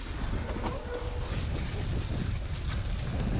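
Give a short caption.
Wind buffeting the camera's microphone as a mountain bike rolls fast down a dirt trail, with tyre noise and the bike rattling over bumps in occasional knocks.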